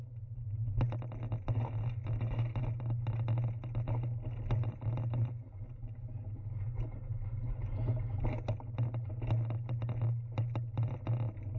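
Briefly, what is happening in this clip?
Bicycle riding noise picked up through a handlebar-mounted action camera.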